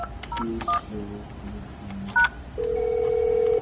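Telephone keypad touch-tones (DTMF) as a number is dialed: about five short two-tone beeps, irregularly spaced, followed near the end by a steady tone lasting about a second.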